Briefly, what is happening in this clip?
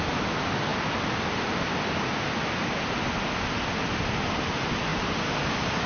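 Ocean surf breaking on the beach, with wind on the microphone, as a steady, even wash of noise.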